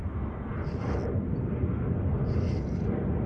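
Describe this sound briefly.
Steady low rumble of wind buffeting the microphone.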